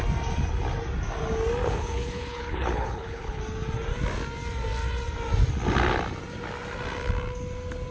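SAB Goblin Black Thunder electric RC helicopter in flight: a steady whine from its motor and rotor head that wavers slightly in pitch, over a low rumble. A louder rushing swell comes about five and a half seconds in.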